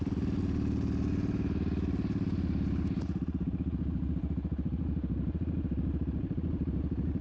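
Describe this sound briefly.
Yamaha Raptor 700R quad's single-cylinder four-stroke engine running while riding along a dirt track, heard from on board.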